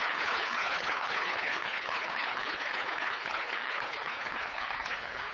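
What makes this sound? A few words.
applause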